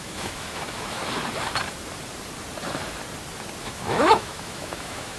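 Fabric and gear being handled: soft rustling, then one short, louder rasping pull about four seconds in.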